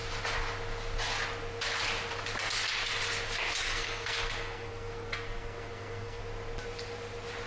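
A sheet of paper being handled and unfolded, rustling and crinkling in a run of short bursts over a steady hum.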